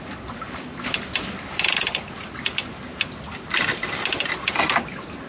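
Fishing reel's ratchet clicking: scattered single ticks with a short fast run of clicks about one and a half seconds in, as line is drawn off or wound in.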